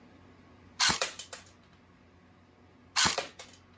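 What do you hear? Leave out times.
Electric airsoft rifle (M4-type AEG) firing single shots on semi-auto through a chronograph.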